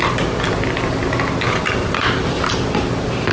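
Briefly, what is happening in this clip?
Light clicking from a mini hot glue gun's trigger as a bead of glue is run along a frame.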